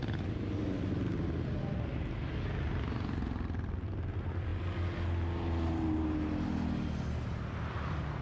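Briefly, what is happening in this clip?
A stream of motorcycles passing by one after another on a road, their engines swelling and fading with the pitch dropping as each goes past, with a car passing among them.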